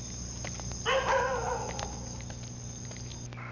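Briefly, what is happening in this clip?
Night ambience: crickets chirping steadily over a low hum, with scattered light ticks like footsteps.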